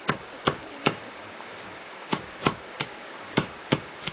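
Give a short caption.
Wood being chopped with a blade: many sharp, separate strokes, irregularly spaced and often coming in quick runs of three or four.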